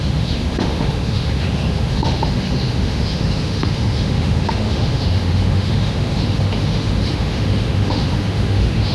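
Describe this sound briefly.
Tennis balls struck by a racket and bouncing on a hard court.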